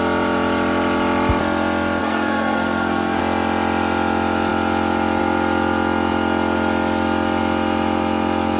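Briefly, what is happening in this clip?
Air compressor running steadily with an even hum, feeding a spray gun that hisses as black paint is sprayed onto a car door.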